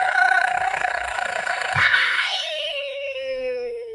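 A man's long, high-pitched scream into a microphone. It holds one pitch, turns ragged about two seconds in, then slides slowly down in pitch as it trails off.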